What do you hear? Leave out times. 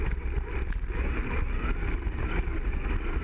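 Onboard sound of a Traxxas X-Maxx 6x6 RC monster truck driving over grass: its brushless electric motor and drivetrain running, with a heavy low rumble from the ride.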